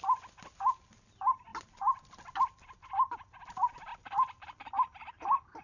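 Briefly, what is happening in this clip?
White-breasted waterhens calling.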